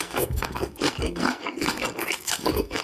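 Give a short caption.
A person chewing and crunching mouthfuls of black-bean sauce noodles and green onion kimchi close to the microphone, a continuous run of quick wet crunches and chewing sounds.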